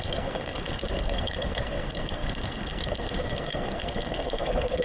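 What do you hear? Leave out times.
Underwater crackling: many sharp, irregular clicks and pops, which the uploader takes for fish making noise. A wavering hum swells and fades beneath it in long stretches.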